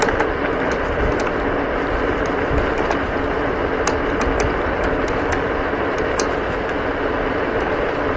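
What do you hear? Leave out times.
Egret X electric scooter riding over gravel: a steady rolling noise from the tyres, with many short, sharp clicks and ticks from stones and rattles scattered through it.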